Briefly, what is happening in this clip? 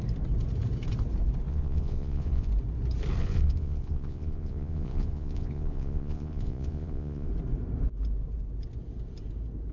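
Car driving along a rutted dirt track: a steady low rumble of engine and tyres with many small knocks and rattles from the rough ground.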